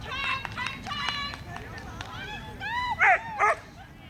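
Bouvier des Flandres barking repeatedly while running an agility course, with two loudest barks near the end.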